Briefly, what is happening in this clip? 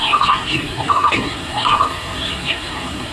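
Birds chirping: repeated short calls, some in quick triplets and some falling in pitch, over the steady faint sizzle of pastries deep-frying in oil.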